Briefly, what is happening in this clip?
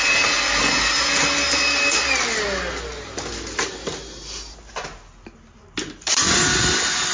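Cordless stick vacuum running steadily as it sucks up wood debris, with small clicks and knocks throughout.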